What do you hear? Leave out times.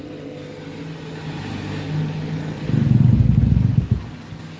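Candy front-loading washing machine in its rinse, its motor humming steadily as it turns a drum holding a high level of water and an overloaded wash.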